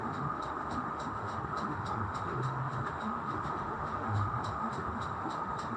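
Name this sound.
ticking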